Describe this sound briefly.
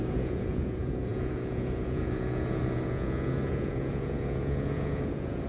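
Yamaha R15 V3's 155 cc single-cylinder engine running steadily at cruising speed of around 100 km/h, heard from the rider's position, its pitch drifting slightly down and back up a few times as the throttle changes.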